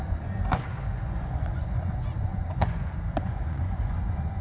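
Aerial fireworks shells bursting: three sharp bangs, the first about a second in and two close together near the three-second mark, over a steady low rumble.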